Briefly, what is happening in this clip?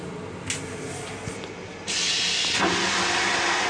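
Train restroom fixtures in use over the steady hum of the railcar.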